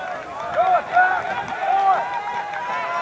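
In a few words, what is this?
voices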